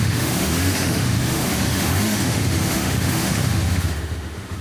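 Bajaj Avenger 220's single-cylinder engine running just after an electric start, on its first run after a full service and fresh engine oil. It runs loud and steady, then drops quieter about four seconds in as it settles toward a slow idle.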